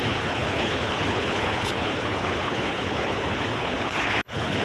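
Steady rushing of a fast mountain river, an even wash of water noise, with a split-second dropout about four and a half seconds in.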